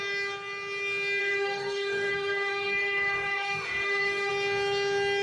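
Multi-head CNC wood carving router running: its row of spindles gives a steady, high whine with overtones while they carve wooden blanks.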